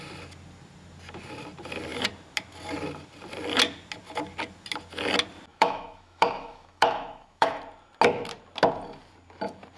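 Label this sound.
axe chopping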